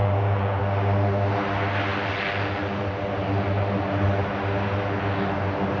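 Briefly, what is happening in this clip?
Lockheed C-130J Super Hercules taxiing, its four turboprops running at low power.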